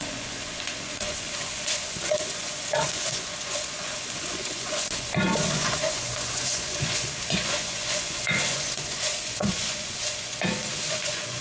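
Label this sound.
frying food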